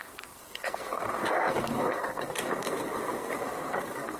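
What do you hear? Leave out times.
Skateboard wheels rolling on rough asphalt, a rattling rumble with scattered clicks.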